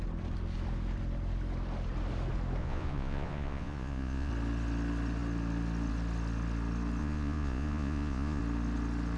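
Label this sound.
outboard motor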